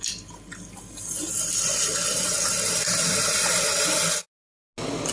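Water running steadily from a kitchen tap, building up about a second in and cutting off suddenly near the end, after a few light clicks of handling.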